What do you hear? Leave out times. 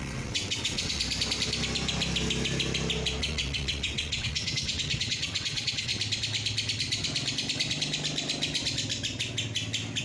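Fischer's lovebird chattering in a long, fast trill (ngekek).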